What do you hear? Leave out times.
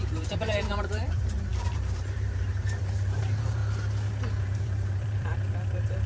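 Safari vehicle driving, its engine and road noise a steady low rumble.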